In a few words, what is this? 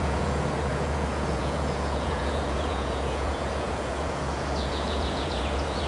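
bird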